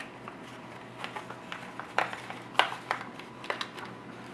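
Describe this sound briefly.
Origami paper rustling and crackling as hands fold and pull open a small paper boat, in irregular short rustles with a few sharper crackles.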